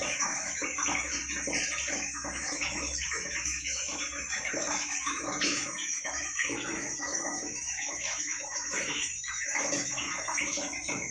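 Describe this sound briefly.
Water splashing and sloshing in a plastic tub, with an otter's movements at the water, over a steady high hiss.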